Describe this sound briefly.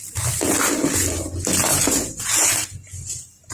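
Dry sand-cement mix being pressed and crumbled by hand, making a gritty, crackly crunching.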